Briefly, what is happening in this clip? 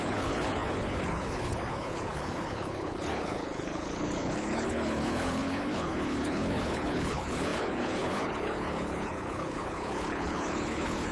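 Dirt bike engine running hard close to a helmet-mounted microphone, its pitch rising and falling as the throttle opens and closes over rough trail.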